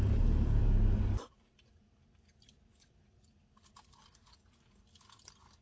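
Car road noise, a loud low rumble, which cuts off suddenly about one and a half seconds in. Then faint chewing and small mouth clicks of someone eating.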